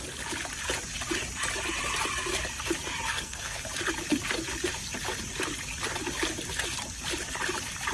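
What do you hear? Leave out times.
Small aquarium fountain running: a jet of water falls from the planter above and splashes steadily into the pool below, with a continuous trickle.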